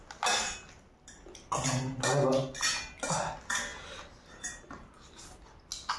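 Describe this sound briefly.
Close-up eating sounds of spicy noodles and fried chicken feet: chewing and slurping.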